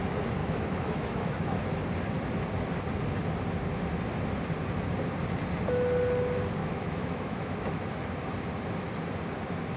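Steady cabin noise of an Airbus A320 inside the cabin: engine rumble and airflow rush heard from a seat over the wing during the descent. A short steady tone sounds once, about five and a half seconds in, and the noise eases slightly soon after.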